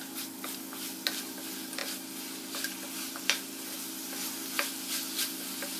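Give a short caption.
Spatula stirring spice-coated chicken pieces in a steel kadai: irregular sharp clicks and scrapes of the spatula against the pan over a faint sizzle. A steady low hum runs underneath.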